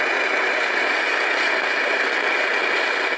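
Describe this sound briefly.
AM static hiss from a Sangean PR-D19 portable radio's speaker, tuned to a weak distant station at 760 kHz on the medium-wave band that is buried in the noise.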